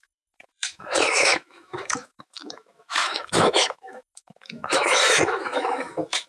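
A person chewing a mouthful of rice with the mouth, in irregular bursts with a few sharp smacking clicks, starting about half a second in.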